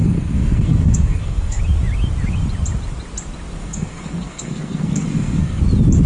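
Wind buffeting the microphone in a shifting low rumble that swells near the end, with birds chirping in short high notes repeated about twice a second.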